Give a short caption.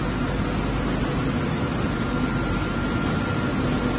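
Automatic plastic pallet and tray washing-and-drying machine running, its top-mounted blowers and pumps making a steady rushing noise with a faint steady hum.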